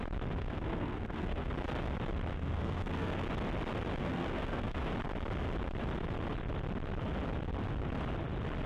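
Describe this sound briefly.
Yamaha XT660Z Ténéré's single-cylinder engine running at speed on a gravel trail, buried in heavy wind buffeting on the microphone; loud and steady.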